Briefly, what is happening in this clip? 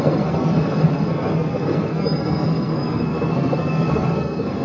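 Helicopter running, heard from inside the cabin: steady engine and rotor noise with a few faint high steady tones over it.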